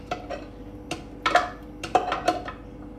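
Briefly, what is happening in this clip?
A utensil scraping and knocking against a cooking pot as sticky risotto is scraped out into a bowl: about a dozen irregular clinks and taps over a faint steady hum.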